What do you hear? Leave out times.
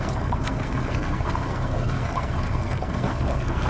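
Pilot boat's engines running steadily with water rushing along the hull, heard from inside the wheelhouse, with scattered clicks and short high squeaks.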